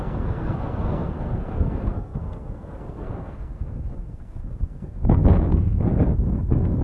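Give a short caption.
Wind buffeting the camera microphone.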